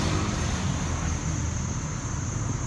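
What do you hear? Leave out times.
Steady street traffic noise: motor vehicles running along a road with a constant low rumble, and faint voices mixed in.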